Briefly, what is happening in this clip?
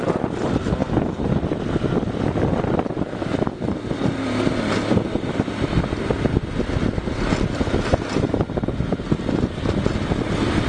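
Engine and road noise of a moving vehicle, a steady dense noise with uneven low pulses.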